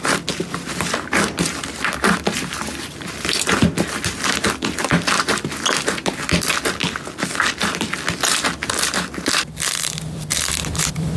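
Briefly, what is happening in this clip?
Hands squeezing and kneading slime, a dense run of small crackles, pops and squelches.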